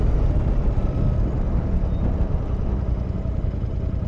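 Royal Enfield Interceptor 650's parallel-twin engine running steadily at road speed, mixed with wind and tyre noise, growing a little quieter near the end.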